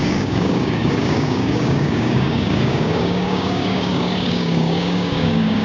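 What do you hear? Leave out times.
Engines of several rear-wheel-drive bomber-class stock cars racing on a dirt oval, running loudly and overlapping, their notes rising and falling as they pass.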